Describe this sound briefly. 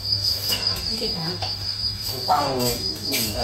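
Insects trilling steadily in the background: one unbroken high trill.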